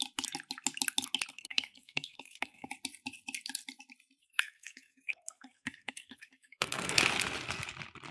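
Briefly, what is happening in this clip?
Wooden chopsticks beating eggs and milk in a glass bowl: a fast run of clicks against the glass.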